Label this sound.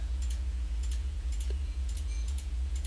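computer mouse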